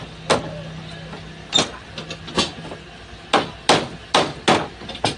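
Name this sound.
hammer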